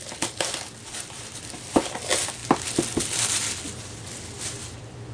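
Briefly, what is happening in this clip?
Crinkling and tearing of packaging as a boxed card game is unwrapped by hand.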